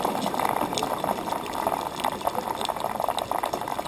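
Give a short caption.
Underwater ambience picked up by a camera in its waterproof housing: a steady, muffled bubbling hiss sprinkled with many faint clicks and crackles.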